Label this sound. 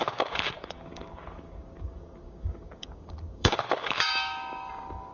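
pistol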